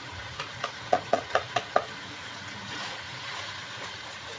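Chicken cubes and chopped onion sizzling in oil and butter in a pot while being stirred with a spoon, with about six quick knocks against the pot in the first two seconds.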